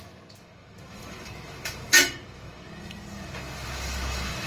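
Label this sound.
vehicle horn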